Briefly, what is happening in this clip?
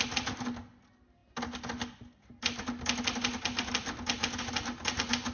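Fast typing on a 1976 Sears Achiever (Brother JP7) manual typewriter.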